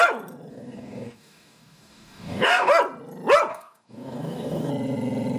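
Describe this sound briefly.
A dog growling in long low stretches, each breaking off into a sharp bark, with three quick barks in between.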